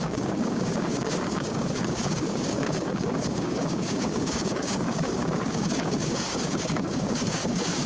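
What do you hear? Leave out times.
Storm-force wind buffeting the microphone: a loud, steady rushing that surges in gusts.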